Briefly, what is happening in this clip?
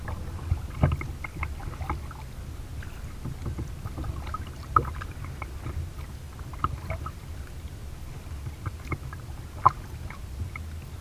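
Kayak paddle blades dipping and splashing on alternate sides, with water lapping against the hull over a steady low rumble.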